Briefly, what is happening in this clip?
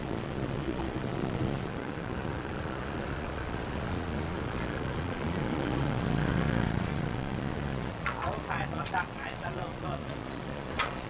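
Busy city-street traffic: cars and other motor vehicles passing close by.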